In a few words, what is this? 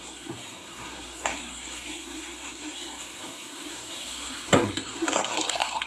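water splashing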